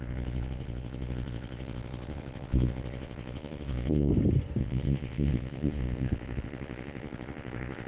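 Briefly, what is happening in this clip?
Wind buffeting the microphone.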